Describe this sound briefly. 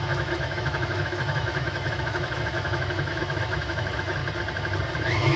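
KitchenAid Artisan stand mixer motor running with a steady whine while its flat beater creams a cream cheese batter in the steel bowl.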